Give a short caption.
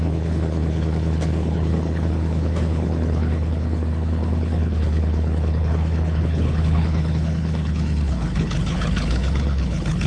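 Demolition derby car's engine idling with a steady low hum.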